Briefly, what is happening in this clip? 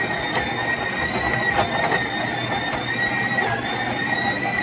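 Stand mixer motor running at full speed, driving a metal grain mill attachment that grinds dry mesquite pods into flour: a steady high whine with scattered clicks from pods being crushed, the pitch dipping briefly a couple of times.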